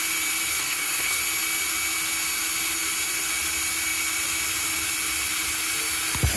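An electric drill runs at a steady speed with a constant motor whine, its bit boring through a thin plastic tackle-box lid. There is a brief thump about six and a half seconds in, and the drill stops right at the end.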